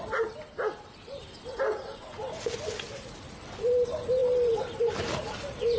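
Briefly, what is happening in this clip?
Young European hamsters calling with many short, yelping squeaks in irregular quick succession, a few of them drawn out a little longer.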